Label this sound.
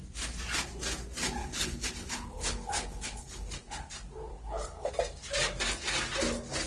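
paintbrush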